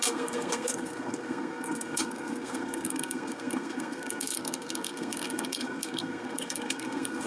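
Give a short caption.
Ratchet wrench clicking in short runs as the oil filter housing bolts are tightened down.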